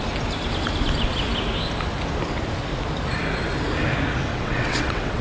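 Outdoor ambience with small birds singing in the background: a fast trill of repeated high notes lasting about two seconds, then a few shorter chirps near the end, over a steady hiss.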